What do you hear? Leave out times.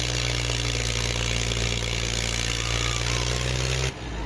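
Tractor diesel engines running hard and steady under load in a tractor tug-of-war pull.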